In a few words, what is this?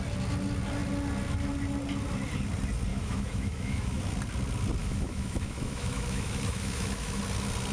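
car engine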